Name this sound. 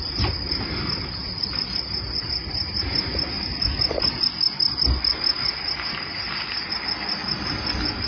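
cricket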